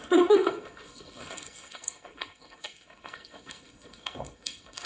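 A short vocal sound just after the start, then close-up eating: soft chewing with small clicks and ticks of king crab shell handled by plastic-gloved hands, and a low thump about four seconds in.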